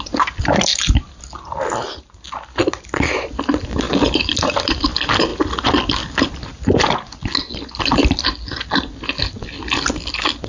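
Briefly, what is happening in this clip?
A person biting and chewing crispy fried chicken wings, the breaded skin giving many sharp, irregular crunches, with a few brief pauses between mouthfuls.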